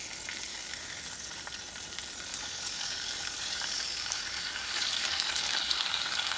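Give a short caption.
Potato fries deep-frying in hot oil in a small steel pan.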